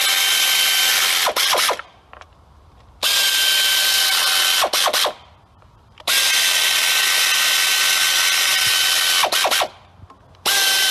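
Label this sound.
air ratchet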